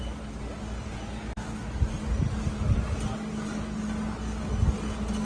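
Warehouse-store background noise: a steady low hum over a general wash of noise, with irregular low thumps and rumbles from about halfway through as the phone is carried while walking.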